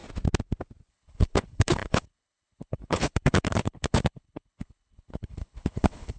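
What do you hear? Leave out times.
Microphone handling noise.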